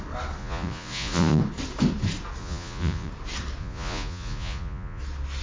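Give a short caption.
Cardboard boxes and parts being handled at a metal tool chest: rustling, light clicks and a few knocks.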